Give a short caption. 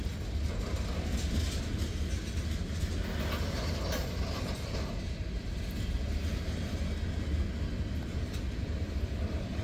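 Freight cars of a mixed manifest train (covered hoppers and tank cars) rolling past close by: a steady low rumble of steel wheels on rail, with repeated clicks as the wheel sets cross rail joints.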